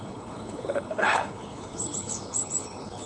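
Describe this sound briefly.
Small birds chirping in short, quick series of high notes over a steady outdoor background hiss.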